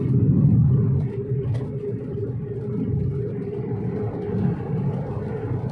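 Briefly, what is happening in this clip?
An engine running.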